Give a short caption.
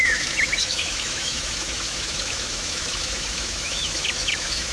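Garden pond water trickling and splashing steadily.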